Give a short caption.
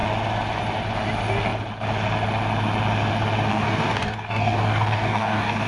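South African Air Force Oryx transport helicopter running close by as it flies in low and settles into a hover for fast-roping.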